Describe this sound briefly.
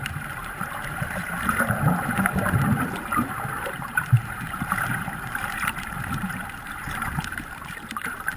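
Muffled underwater sound heard through a waterproof camera housing: moving water with low rumbles, occasional knocks and a few sharp clicks.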